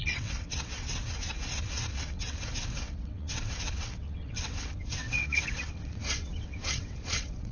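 Small shovel scraping and digging into sand: a quick, irregular run of short gritty scrapes over a steady low hum.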